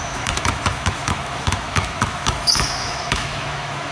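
Two basketballs dribbled at once on a hardwood gym floor, a quick run of bounces that stops about three seconds in.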